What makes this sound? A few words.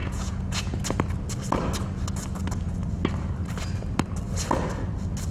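tennis racket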